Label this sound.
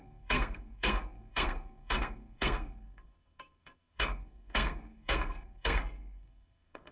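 hammer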